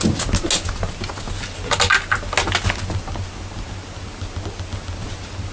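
Light clicks and rustles in two short clusters, about half a second in and again between two and two and a half seconds in.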